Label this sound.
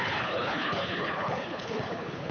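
volleyball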